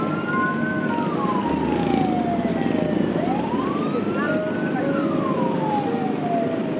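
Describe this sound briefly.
A siren in slow wail mode.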